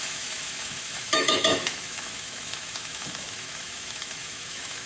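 Mushrooms and snow peas sizzling steadily in butter and sesame oil in a cast iron skillet, stirred with a utensil at the start. A brief louder burst comes about one and a half seconds in.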